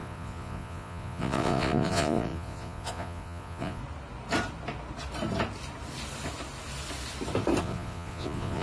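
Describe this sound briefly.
Kittens play-fighting in a small plastic toy wrestling ring, the ring knocking and rattling in short irregular bursts with light thumps.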